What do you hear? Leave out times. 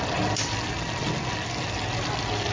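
Diced apples cooking down in a saucepan on a gas burner, giving a soft, steady sizzle.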